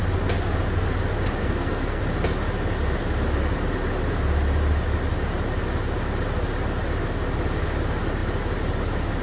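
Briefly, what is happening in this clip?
Whitewater rushing down a rocky creek channel: a loud, steady rush with a deep low rumble underneath.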